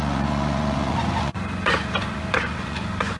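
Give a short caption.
Yanmar mini excavator's diesel engine running steadily.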